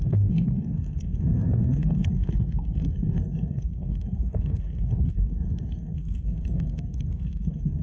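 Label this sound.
underwater noise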